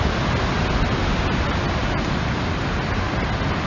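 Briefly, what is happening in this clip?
Wind blowing steadily across open ground, a constant rushing noise.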